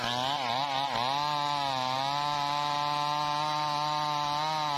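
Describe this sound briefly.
Stihl two-stroke chainsaw cutting into the base of a standing tree trunk.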